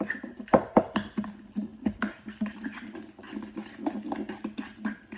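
A metal utensil mashing a banana in a stainless steel bowl: irregular clinks and scrapes of metal against the bowl, several a second.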